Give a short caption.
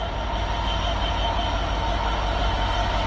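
A freight train hauled by a Class 66 diesel locomotive rolling slowly past.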